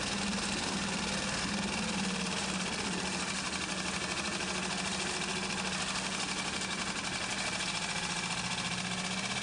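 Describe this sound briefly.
Tohatsu MFS-3.5A single-cylinder four-stroke outboard running steadily on test, its leg in a barrel of water.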